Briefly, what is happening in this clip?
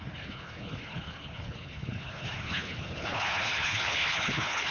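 Dassault Falcon 2000 twin-turbofan business jet landing: a high engine whine on approach.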